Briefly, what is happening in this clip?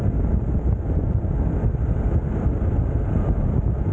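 Steady low wind rumble on the microphone of a camera on a moving motorcycle, with the TVS Apache RR310's engine running underneath.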